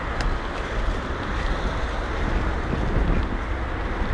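Wind buffeting the microphone of a camera on a moving bicycle, a steady low rumble over the noise of heavy city car traffic.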